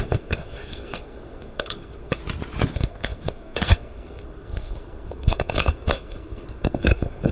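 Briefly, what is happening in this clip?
Close-miked ornate knife and its metal-fitted sheath being handled, the blade slid in and out: irregular bursts of scraping and rubbing with sharp clicks.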